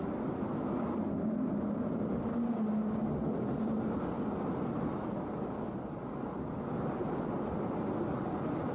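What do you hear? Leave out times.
Steady rumbling noise of a destroyer and an escorting tugboat under way, mixed with water and wind on the microphone.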